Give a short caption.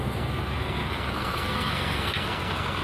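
A tractor engine runs steadily under load, driving a tractor-mounted mini thresher whose threshing drum and fan add a continuous mechanical rush.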